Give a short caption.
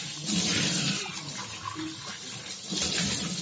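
Kitchen taps running full into a stainless-steel sink: a steady splashing hiss of water on steel that swells louder several times.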